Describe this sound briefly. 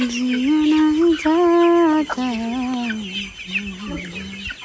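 A flock of local chickens clucking, with short high calls throughout and longer drawn-out calls.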